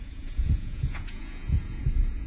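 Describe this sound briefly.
Heartbeat sound.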